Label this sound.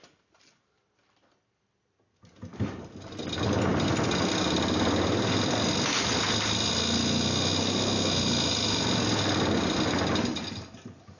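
vibratory mixer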